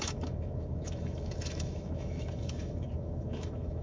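Steady low hum inside a car cabin, with faint clicks and rustles from people eating; a dense crackle stops about a third of a second in.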